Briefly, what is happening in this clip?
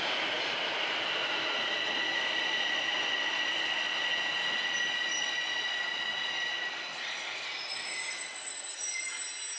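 Toronto Rocket subway train arriving at an underground platform.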